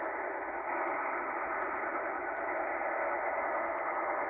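STANAG military data-modem signal received in upper sideband on a Tecsun H-501X shortwave receiver at 12,858 kHz: a steady, dense data hiss that does not break or change. The listener takes it for a French Navy station, possibly from Senegal.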